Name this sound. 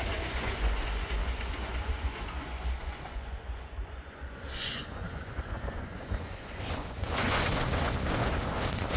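freight train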